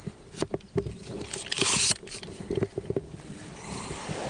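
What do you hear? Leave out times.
Water splashing and sloshing as a long metal pole is worked through weedy pond water, with scrapes, clicks and knocks of gear against a metal fishing platform. The splashing is densest early on; separate sharp knocks and clicks follow.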